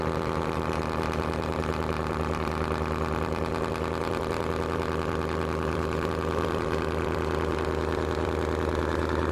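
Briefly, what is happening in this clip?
Ford Mustang GT's Gen3 Coyote 5.0 V8 cold-starting: a brief crank.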